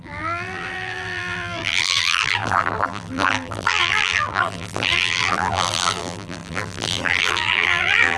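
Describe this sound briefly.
Two domestic cats, a longhaired cream cat and a spotted tabby, fighting. First come two long, drawn-out yowls that rise and fall in pitch.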